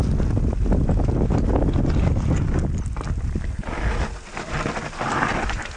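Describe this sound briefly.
Mountain bike descending a steep, loose, stony trail: tyres crunching over gravel and stones with frequent knocks and rattles from the bike, under heavy wind buffeting on a helmet-mounted microphone.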